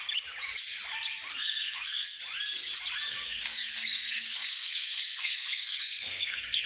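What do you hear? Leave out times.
Several budgerigars warbling and chattering continuously, a dense stream of quick high calls.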